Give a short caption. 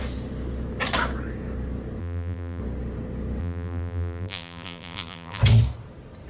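Husky doing silent barks.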